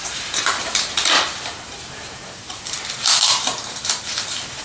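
A few short, sharp clicks and clacks of parts being handled and fitted on the steel pontoon-boat frame: one about a second in, the loudest, and a quick pair a little past the middle.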